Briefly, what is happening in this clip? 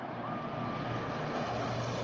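Four-engine turboprop transport plane flying low overhead.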